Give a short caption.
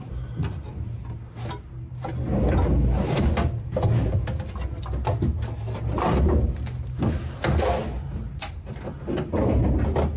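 Galvanized sheet-metal duct elbow being handled and worked onto a foil-insulated duct box. Irregular clanks, knocks and scrapes of thin metal, with a few duller thumps.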